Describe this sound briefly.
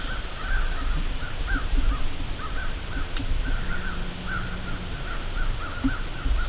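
Birds calling in a long, rapid run of short harsh notes.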